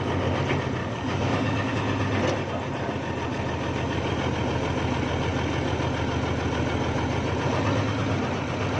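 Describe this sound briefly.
Old backhoe's diesel engine running from inside the cab.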